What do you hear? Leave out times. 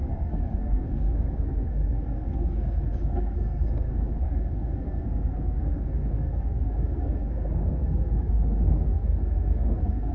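Inside the cabin of a 2012 Toyota RAV4 on the move: a steady low rumble of road and engine noise.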